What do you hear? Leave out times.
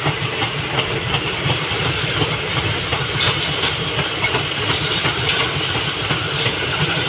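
Indian Railways passenger coaches rolling past on the track: a steady rumble of wheels on rail, with a scatter of clicks from the wheels crossing the rail joints.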